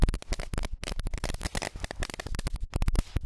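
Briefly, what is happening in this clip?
A two-metre machine-gun firecracker belt going off in a long, rapid, almost continuous string of sharp bangs.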